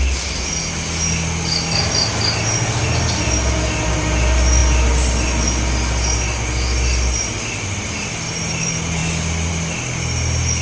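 Crickets chirping, a high, regular chirp about twice a second, over a steady low droning rumble that swells and shifts every second or two.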